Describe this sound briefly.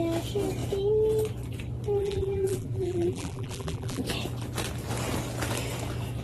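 Rustling and crinkling of clothes and bags being handled while packing, with a steady low hum throughout.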